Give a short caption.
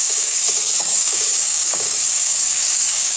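Four short clicks.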